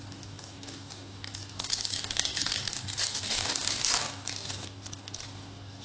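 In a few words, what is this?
card pack wrapper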